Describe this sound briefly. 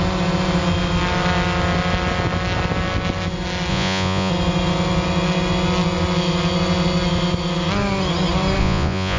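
DJI Phantom quadcopter's motors and propellers whining close to the onboard camera's microphone, with a rough rushing noise underneath.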